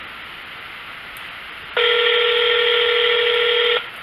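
Telephone ringback tone through the phone's speaker: a steady buzzing tone that starts sharply about halfway through and lasts about two seconds, meaning the line is ringing at the called end. Faint line hiss before it.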